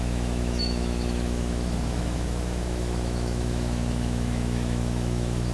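Steady low electrical hum from the old film soundtrack, with a faint, high bird chirp about a second in that trails off into a few quieter notes, and another faint run of notes a couple of seconds later.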